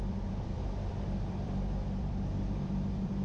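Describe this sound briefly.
Single-engine piston airplane's engine and propeller running steadily at reduced approach power, heard from inside the cockpit as a constant low hum.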